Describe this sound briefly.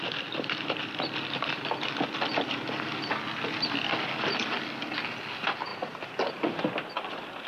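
A horse walking, its hooves clopping unevenly on hard ground, a string of irregular knocks with no steady beat.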